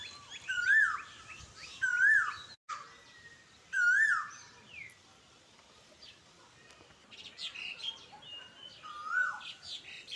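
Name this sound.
bird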